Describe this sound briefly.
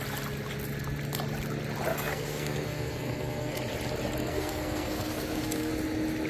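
A boat motor running steadily over water noise.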